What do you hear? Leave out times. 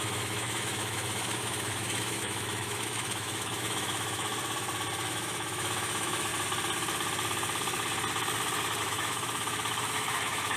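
Stainless steel disk mill running steadily on its small engine while it grinds soaked rice into flour, a continuous even machine drone.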